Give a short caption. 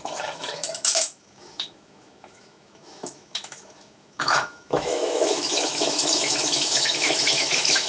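Bathroom sink tap running into the basin in two spells.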